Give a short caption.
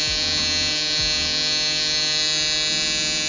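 Electric permanent-makeup machine pen running steadily as its needle works into the eyebrow skin for microshading.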